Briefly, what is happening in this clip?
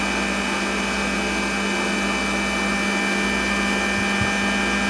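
Electric stand mixer running with its whisk attachment, whipping a hot honey and gelatin mixture into marshmallow, with a steady motor hum and whine.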